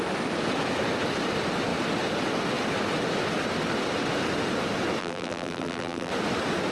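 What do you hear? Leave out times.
Mountain stream rushing and splashing over rocks, a steady roar of water.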